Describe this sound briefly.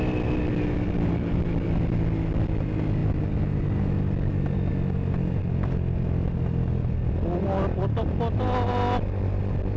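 Motorcycle engine running loudly and steadily while ridden along a road.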